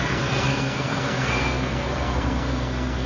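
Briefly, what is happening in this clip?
Eurocomach ES 85ZT mini excavator's diesel engine running steadily with a faint hydraulic whine as it digs sand and swings to load a dump truck, along with the truck's idling diesel.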